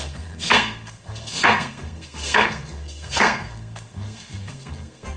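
Chef's knife chopping through a raw onion onto a wooden cutting board: four sharp chops about a second apart, then lighter cuts.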